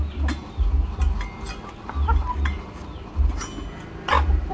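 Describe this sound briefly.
Chickens pecking rice out of aluminium pots and bowls: scattered sharp clicks of beaks on metal, with a few soft clucks. Bursts of low rumble on the microphone come and go.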